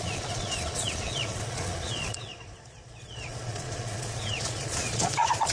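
Backyard hens clucking, with a scatter of short falling calls as they go after a cicada thrown into their pen. The calls grow louder near the end, over a steady low hum.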